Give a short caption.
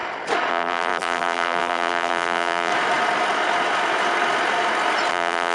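Metal lathe running steadily while turning a stepped steel shaft held between chuck and tailstock centre: a continuous machine hum and whine over the hiss of the cut.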